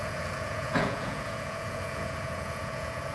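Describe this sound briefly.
Hitachi 350-size hydraulic excavator running steadily with a constant tone over the engine noise, its grapple handling steel antenna tube sections that give scattered metal clanks and knocks.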